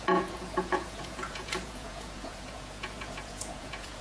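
Small plastic clicks and taps from handling an aquarium sponge filter and its airline tubing while the tubing is fitted on. There is one short, sharper sound right at the start, then several light clicks over the next second and a half.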